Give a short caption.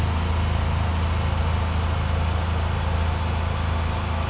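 Steady running of the machinery on a tomato factory's receiving and washing line.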